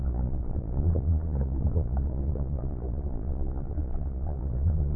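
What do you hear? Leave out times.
Underwater ambience.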